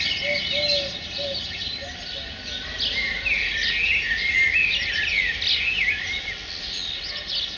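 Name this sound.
birds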